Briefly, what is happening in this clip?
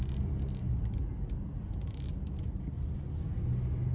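Car driving, with a steady low road and tyre rumble heard from inside the cabin.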